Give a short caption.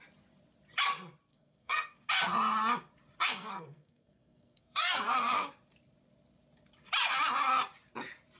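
Shiba Inu puppy barking and yipping in a run of about a dozen separate outbursts, some short and some drawn out, with pauses between them.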